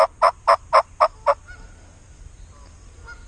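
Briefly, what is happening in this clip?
Turkey yelping.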